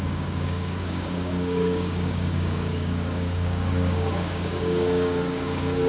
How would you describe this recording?
a worker using a machine during a street renovation, the sound work in resonnance with this wide street.